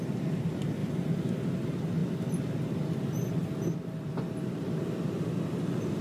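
Steady jet-engine and airflow noise inside the cabin of a Boeing 777-300 climbing out after takeoff: an even, loud rumble with a faint steady hum above it.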